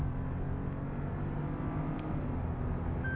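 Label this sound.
car engine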